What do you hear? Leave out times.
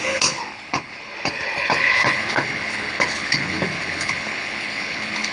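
Sharp knocks of a piston and connecting rod being worked by hand in an air-cooled engine's cylinder liner.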